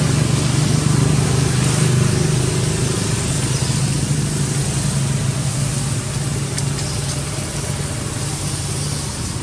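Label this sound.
vehicle engine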